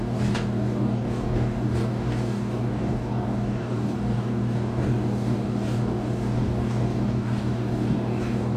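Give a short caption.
A steady low mechanical hum.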